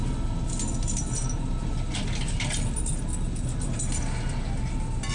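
Glass whiskey bottles clinking and rattling against each other in several short bursts as they are lifted from a box and set on cabinet shelves, over a steady low background hum.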